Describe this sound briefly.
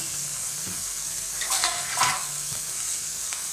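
Chakli deep-frying in hot oil in a stainless-steel pan.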